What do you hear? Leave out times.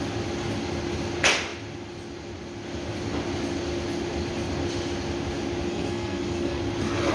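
Workshop machinery running with a steady hum and a constant tone.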